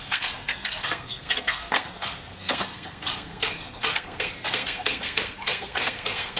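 Wooden boards and offcuts knocking and clattering against each other and the bench as they are handled: a quick, irregular run of sharp knocks, several a second.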